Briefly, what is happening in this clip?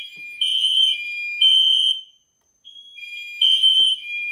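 Home fire alarm system in alarm, its horns sounding the temporal-three evacuation pattern.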